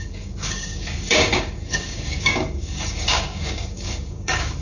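A steel spoon scraping and knocking against a nonstick frying pan and a steel plate as roasted vermicelli is tipped out onto the plate, with several sharp clinks, the loudest about a second in.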